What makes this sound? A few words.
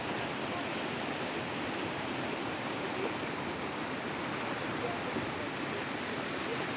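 rushing water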